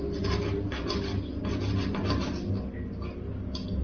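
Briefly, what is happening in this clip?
Thin filleting knife scraping and slicing through a golden pomfret in a run of short, uneven strokes as the blade is drawn along the fish.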